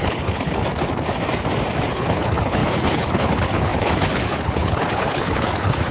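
Wind buffeting the microphone of a moving motorcycle, a steady rough rushing with rapid flutters, over the road and engine noise of the ride.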